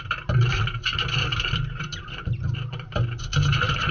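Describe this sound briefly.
Galahs feeding at a dish right beside the microphone: frequent sharp taps, knocks and scrapes of beaks and claws on the dish, over a steady droning hum.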